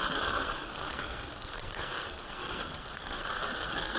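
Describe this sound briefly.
Plastic carrier bag crinkling and rustling as it is handled and small live-bait fish are shaken into it from a net, with small irregular clicks and crackles.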